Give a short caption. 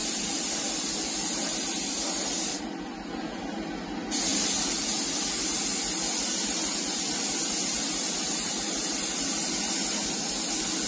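Gravity-feed air spray gun hissing steadily as it atomises paint.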